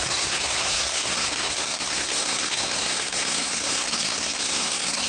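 Multi-jet ground fountain firework spraying sparks with a steady hiss and dense crackling, slowly dying down.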